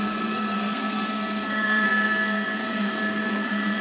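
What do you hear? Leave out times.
A steady hum made of several constant tones, one low and a few higher, holding unchanged throughout.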